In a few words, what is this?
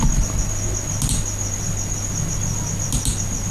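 computer mouse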